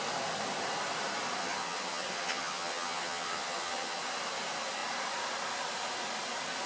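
Light rain falling: a steady, even hiss, with one sharp tick about two seconds in and two more close together near the end.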